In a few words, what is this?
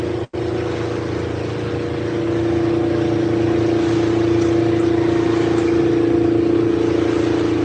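engine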